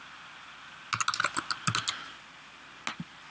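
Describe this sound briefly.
Typing on a computer keyboard.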